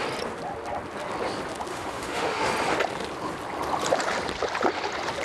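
A hooked bass splashing and thrashing at the water's surface as it is reeled toward the boat, with choppy water sloshing.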